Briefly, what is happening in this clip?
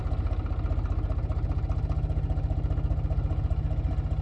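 Small farm tractor's diesel engine running steadily.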